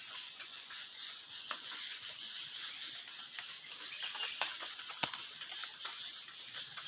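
Small birds in a fruiting banyan tree giving short, high chirps, about two or three a second.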